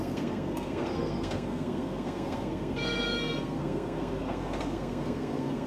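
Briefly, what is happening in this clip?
Schindler 5400 machine-room-less traction elevator cab riding up with a steady running hum.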